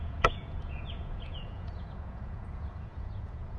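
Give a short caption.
Two sharp clacks from a blitz chess game as moves are played on the board and clock.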